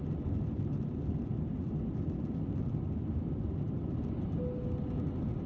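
Airliner cabin noise during the climb out: a steady low rumble of the engines and rushing air, with a short steady tone about four and a half seconds in.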